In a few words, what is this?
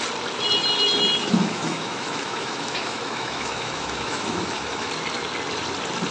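cooking pot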